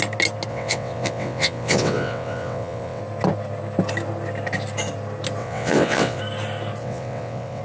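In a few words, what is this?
engine parts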